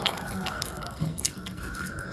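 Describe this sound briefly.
A Pomeranian eating chopped boiled egg and carrot from a bowl: faint, quick, wet chewing and smacking clicks.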